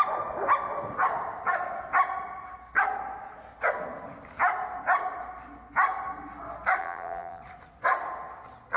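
A black shepherd-type protection dog guard-barking at a helper in a bite suit: about fourteen sharp, loud barks at an uneven pace, roughly one and a half a second, each followed by a short room echo.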